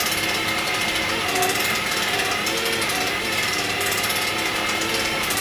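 Destination roll sign from a 211 series train winding its film from one destination to the next: its winding mechanism keeps up a steady mechanical whirr with fine rapid clicking.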